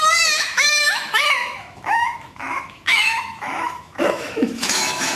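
French bulldog puppy whining: a run of short, high-pitched cries, several wavering in pitch, coming quickly at first and then more spaced out.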